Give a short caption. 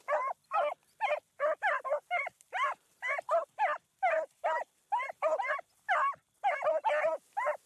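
Beagles baying while running a rabbit track.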